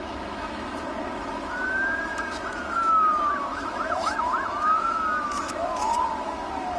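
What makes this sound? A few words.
siren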